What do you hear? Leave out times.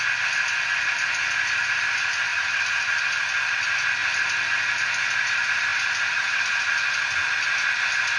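Model-railway sound decoder in an OO-gauge Class 28 Co-Bo locomotive model, playing the sound of the prototype's Crossley two-stroke diesel engine running steadily. It comes through the model's small speaker, so it sounds thin, with almost no bass.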